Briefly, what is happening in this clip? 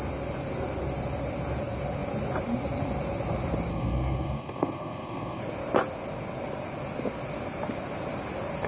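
Steady, high-pitched chorus of insects such as crickets, unbroken throughout.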